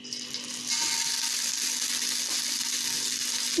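Steamed chicken pieces lowered into hot oil in a pan for shallow frying. A faint hiss starts just after the beginning and grows to a steady sizzle about a second in.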